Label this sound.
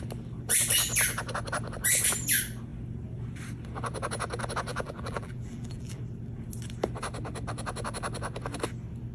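puppy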